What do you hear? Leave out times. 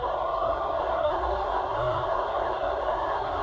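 Hydraulic pump of an RC model timber crane whining steadily as the crane is worked.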